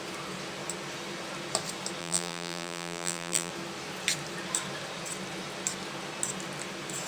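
A metal spoon stirring a wet spinach, onion and lentil-paste pakora mixture in a bowl. It gives irregular clicks and taps as it scrapes and knocks the bowl, over a steady background hum.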